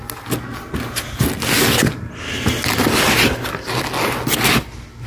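Comic books being flipped through and shifted in a box: rustling and sliding with light taps and clicks, one sharper click about two seconds in.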